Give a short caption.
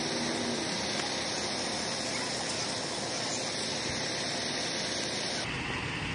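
Fire engine's engine running steadily under a broad hiss, with no breaks.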